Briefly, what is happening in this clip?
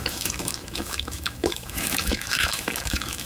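Close-miked ASMR sounds of edible tape candy: irregular crinkling and tearing as strips are peeled off the roll, mixed with crunching and chewing.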